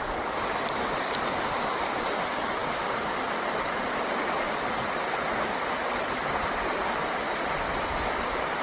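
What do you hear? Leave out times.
River water running over a shallow, stony riffle: a steady rushing.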